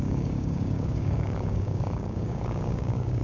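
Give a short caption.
1951 Cessna 195's seven-cylinder Jacobs radial engine running at low taxi power, a steady low drone with the propeller turning. It gets slightly fainter as the plane taxis away.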